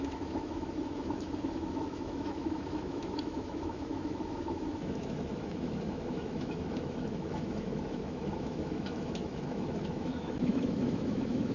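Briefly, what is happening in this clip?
A pot bubbling steadily over an open wood fire, with a few faint crackles.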